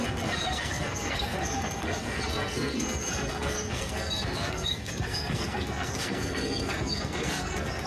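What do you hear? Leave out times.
Heavy construction machinery working with a steady low rumble, scattered short high metal squeals and frequent clatter.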